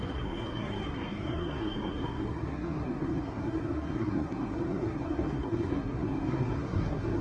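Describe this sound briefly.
City-centre street ambience.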